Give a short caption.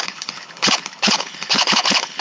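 Airsoft rifle firing in short bursts and single shots.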